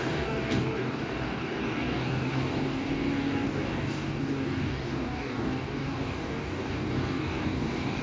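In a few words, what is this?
bus engine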